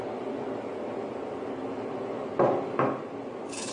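Homemade drum sander running with a steady hum from its motor and spinning sandpaper drum. About two and a half and three seconds in, two sharp wooden knocks as a board is set down on the sander's table; near the end a loud hiss starts as the board feeds under the abrasive drum.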